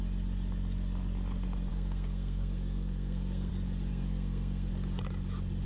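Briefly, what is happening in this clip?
Passenger ferry's engine running steadily under way, a loud low drone with water rushing along the hull.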